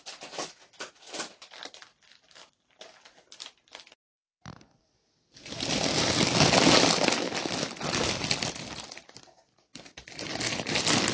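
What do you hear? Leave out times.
Plastic food packaging crinkling and rustling as packets are handled and shifted.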